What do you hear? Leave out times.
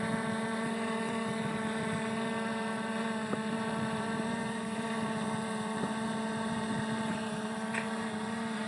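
FiMI X8 SE quadcopter's propellers and motors humming steadily at one pitch while it hovers.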